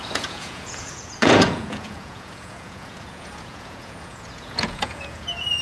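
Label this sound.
door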